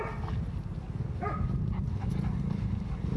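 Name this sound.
dog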